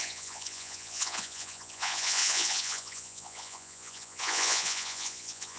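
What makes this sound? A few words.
water splash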